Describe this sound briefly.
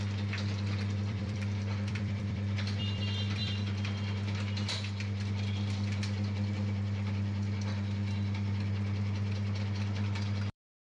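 Electric supari (areca nut) cutting machine running with a steady hum, with many small clicks of sliced nut pieces dropping onto its metal output tray.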